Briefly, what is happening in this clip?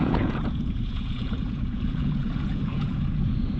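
Small boat's outboard motor running steadily at trolling speed, a low rumble with wind buffeting the microphone.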